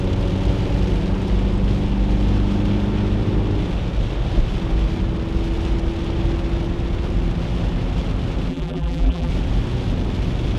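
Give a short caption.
A 1997 Chevrolet Corsa Wind's 1.0-litre four-cylinder engine droning at highway speed, heard from inside the cabin over a steady hiss of rain and tyres on a wet road.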